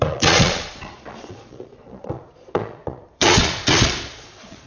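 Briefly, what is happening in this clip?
Porter-Cable nail gun firing nails into mitered crown molding at a ceiling corner: about a dozen sharp shots at irregular spacing, some in quick pairs, each with a short fading tail.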